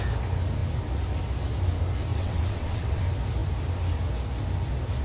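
Skin rubbing on skin: the cupped fingertips of one hand turned round against the palm of the other in a self-massage, a steady brushing with faint regular strokes.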